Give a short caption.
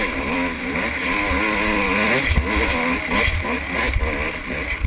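Dirt bike engine running hard and revving up and down continually as the rider works the throttle along a rough trail.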